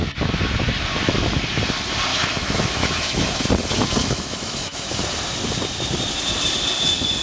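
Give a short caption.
Boeing 747-400's four Rolls-Royce RB211 turbofans as the airliner passes low on final approach: a steady jet roar.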